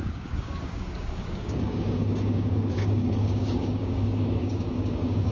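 Road and engine rumble inside a moving car's cabin. About one and a half seconds in, it gives way to a steady low hum with a few light clicks of handling noise.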